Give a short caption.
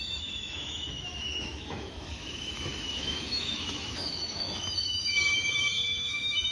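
Train wheels squealing against the rails, several high wavering screeches over a steady low rumble.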